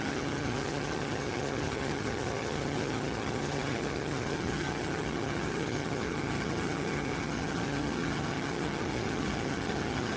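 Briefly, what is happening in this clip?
Outboard motor of a boat running steadily at a constant speed.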